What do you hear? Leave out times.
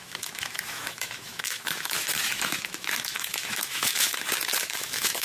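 Small clear plastic zip-lock bags of round diamond-painting drills crinkling as they are handled and flipped through one by one.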